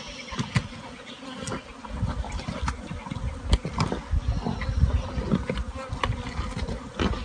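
Flies buzzing steadily around a giraffe carcass, with scattered cracks and crunches as spotted hyenas and vultures feed on it.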